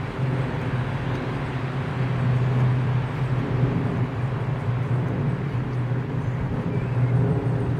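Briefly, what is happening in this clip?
Nissan X-Trail SUV's engine idling with a steady low hum.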